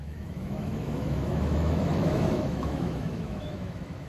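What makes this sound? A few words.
garbage truck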